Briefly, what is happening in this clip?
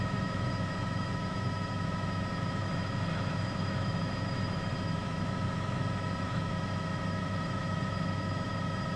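Steady engine and rotor noise of a helicopter, with a constant high whine over a low rumble.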